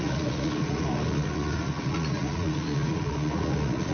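Restaurant din: a steady low hum under a murmur of voices, with food sizzling faintly on a hot teppanyaki griddle and the light scrape and tick of a metal spatula working it.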